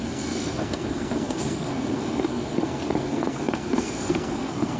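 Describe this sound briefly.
Miniature 7¼-inch gauge steam locomotive running along the track, its wheels rumbling on the rails with irregular clicks over the rail joints, heard from close to the wheels.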